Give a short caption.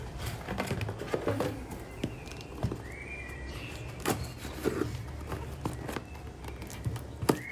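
Cardboard box and plastic packaging being handled: irregular rustling and crinkling, with sharp taps and scrapes of cardboard flaps and a kitchen knife cutting at the box.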